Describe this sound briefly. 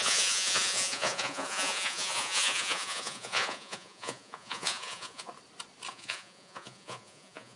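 Brown kraft paper being folded, creased and smoothed by hand: bursts of rustling and crinkling as the sheets slide and are pressed flat, with sharp clicks and taps in between.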